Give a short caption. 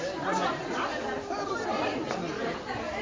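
Indistinct chatter of several overlapping voices: shoppers talking at once, with no single speaker clear.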